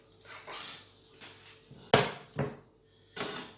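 Kitchen handling noises: a sharp clatter about two seconds in and a smaller knock just after, then a brief rustle near the end, as a metal plate is set down on a wooden cutting board.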